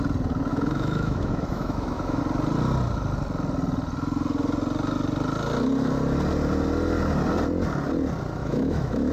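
Motocross dirt bike engine running on the move, with a steady note for the first half, then the revs rising and falling several times as the throttle is worked over the track's bumps and jump.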